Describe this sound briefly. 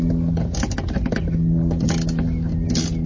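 Socket ratchet with a swivel socket clicking in quick, irregular runs with light metal clinks, as a nut holding the ABS brake unit to the firewall is backed off. A steady low hum runs underneath.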